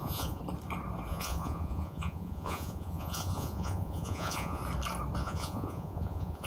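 Close-up chewing of a mouthful of Chinese barbecue meat: wet mouth sounds with many scattered, irregular clicks, over a faint low steady hum.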